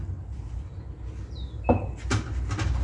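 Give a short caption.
Irregular clicks and knocks of hand tools and metal parts being handled during bench work on an air compressor.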